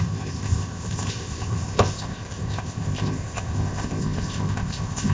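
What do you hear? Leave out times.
Small clicks and taps of hands breading shrimp, pressing them into flour and breadcrumbs on plates.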